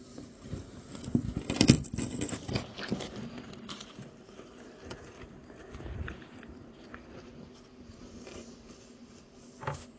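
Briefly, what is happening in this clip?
Light rustling and scattered clicks of handling noise close to the microphone.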